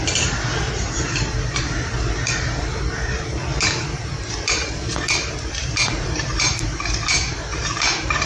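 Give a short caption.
Wire whisk clicking against the side of a metal saucepan as milk is whisked.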